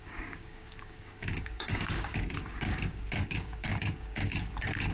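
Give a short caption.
Wooden spoon stirring water in a stainless steel pot, swirling it into a vortex.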